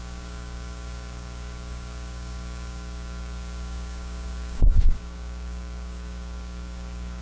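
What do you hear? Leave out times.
Steady electrical mains hum in the audio feed, a stack of even tones over a faint hiss, with no other sound.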